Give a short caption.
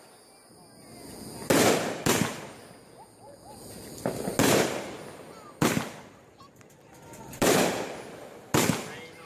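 Aerial fireworks bursting overhead: a string of loud bangs at irregular intervals, some in quick pairs, each trailing off in echo.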